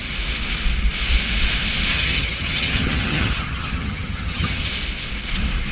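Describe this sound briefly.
Skis sliding and carving through wet, heavy spring slush, a hiss that swells and fades with the turns, over wind rumble on the microphone.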